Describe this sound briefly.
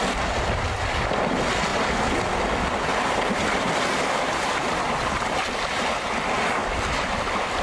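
Loud wind noise buffeting the microphone over a steady rush of water, with a low rumble.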